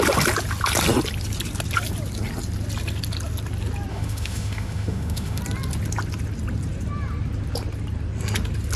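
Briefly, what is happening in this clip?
Water sloshing and splashing as mute swans and Canada geese dip their bills into the surface to feed.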